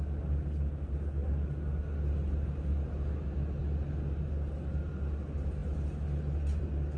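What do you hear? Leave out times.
Steady low hum and rumble inside the passenger cabin of a Hankyu 2300 series electric train.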